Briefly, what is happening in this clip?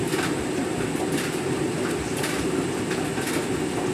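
Candy Grand'O Vita 7 kg front-loading washing machine tumbling a half load in its deep rinse: a steady rumble of the turning drum with water sloshing through the wet laundry, and frequent light irregular clicks.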